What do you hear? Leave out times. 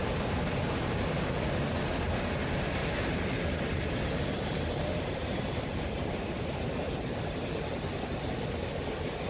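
Jet airliner engines running on an airport ramp, a steady rushing noise.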